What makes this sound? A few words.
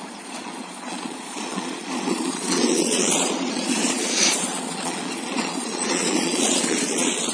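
inline skates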